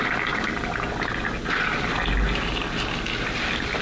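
Styrofoam (polystyrene foam) cups dissolving in acetone in a foil pan: a steady low hiss with small crackles as the foam gives way.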